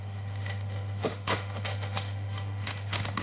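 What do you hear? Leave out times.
Pizza wheel rolling through a crisp pizza crust on a wooden chopping board: a run of irregular crunching clicks, over a steady low hum.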